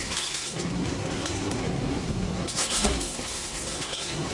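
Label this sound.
stamping press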